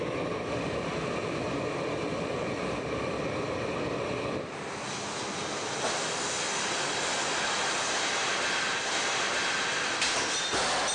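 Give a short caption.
Model steam locomotive heated by gas blowtorches.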